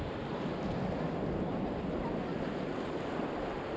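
Steady surf washing onto the beach, with wind noise on the microphone.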